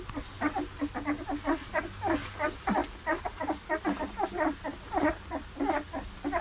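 Newborn Bernese mountain dog puppies squeaking and whimpering while they nurse, in short, quick cries, several a second, some overlapping.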